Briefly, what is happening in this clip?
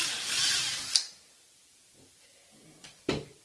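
Cordless drill pre-drilling a pilot hole through a wooden handrail into the newel post so the wood won't split: a short burst.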